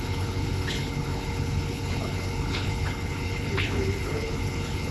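A few faint, sharp clicks of snooker balls knocking together, a second or two apart, over a steady low hum.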